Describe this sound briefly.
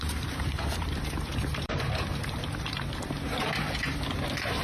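Hot oil sizzling and bubbling in an iron kadhai as food deep-fries.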